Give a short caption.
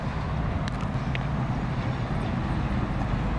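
Steady wind rumble buffeting the microphone, with a few faint sharp clicks.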